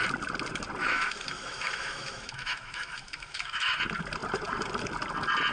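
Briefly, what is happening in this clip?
Scuba diver breathing through a regulator underwater.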